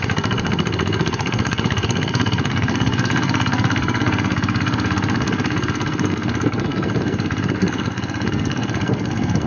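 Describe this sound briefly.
Single-cylinder diesel engine of a G1000 two-wheel hand tractor running steadily under load with a rapid knocking beat while its iron cage wheels pull it through deep flooded paddy mud.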